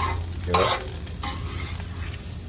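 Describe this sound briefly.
Brisket flat searing on a hot, oiled Blackstone flat-top griddle, sizzling. The sizzle comes in several short surges as the meat is shifted with tongs.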